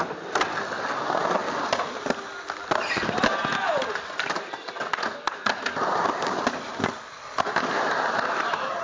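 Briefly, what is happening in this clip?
Skateboard wheels rolling on concrete, with sharp clacks and slaps of boards popping and landing.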